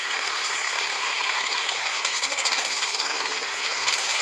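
Toy tractor's engine sound, a rapid, steady chugging, as it pulls away with a loaded trailer.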